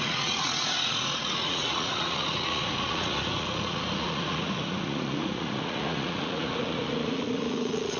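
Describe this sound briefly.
Motorcycle ride through traffic: a steady engine hum mixed with wind and road noise, with other scooters and cars around.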